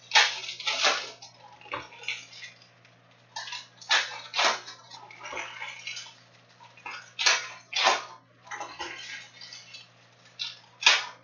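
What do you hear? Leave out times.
Topps Chrome trading card packs being torn open by hand.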